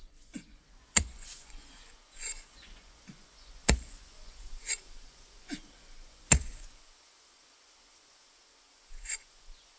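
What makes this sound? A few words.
pickaxe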